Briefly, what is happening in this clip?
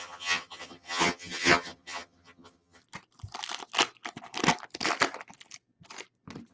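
Foil wrappers of 2017 Unparalleled Football trading-card packs being torn open one after another, with crinkling as the wrappers are pulled back and the cards slid out.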